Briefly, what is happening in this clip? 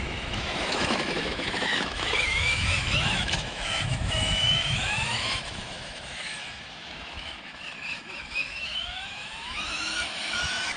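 MCD XR5 RC car's SSS 230KV brushless electric motor on 20S whining, its pitch rising and falling repeatedly as the car speeds up and slows down. A low rumble runs underneath.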